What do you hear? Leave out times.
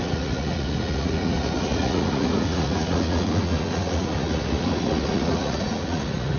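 Freight train cars rolling past at about 30 mph: a steady rumble of steel wheels on rail, with clickety-clack as the wheels cross rail joints.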